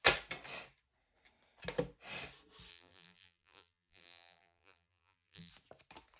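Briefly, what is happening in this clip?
A deck of tarot cards shuffled by hand, a quick run of crisp clicks.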